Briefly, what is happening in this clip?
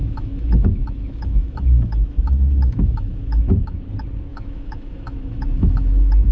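Car cabin noise while driving slowly on a wet road and slowing to a stop: a steady low rumble with many scattered sharp taps.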